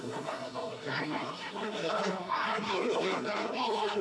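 Several voices talking over one another, children's voices among them.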